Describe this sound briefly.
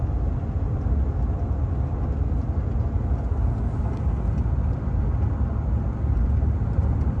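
Steady low road and engine rumble heard inside a Toyota SUV's cabin while cruising on a highway.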